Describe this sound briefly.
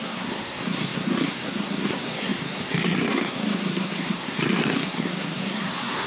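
A cat purring faintly as it kneads and suckles a fleece robe.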